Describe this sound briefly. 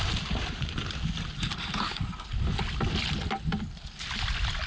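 Wind buffeting the microphone, with rustling in wet grass and a few sharp knocks as a wicker fishing basket is handled and set down in a shallow muddy pool.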